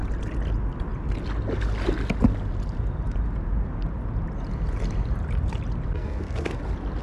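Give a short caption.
Water lapping against a small inflatable boat under steady wind rumble, with scattered light knocks.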